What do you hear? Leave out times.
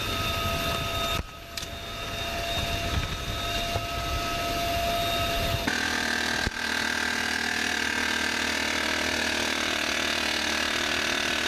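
UH-1Y Venom helicopter in flight, heard from the open door-gunner position: steady rotor and turbine noise with a whine.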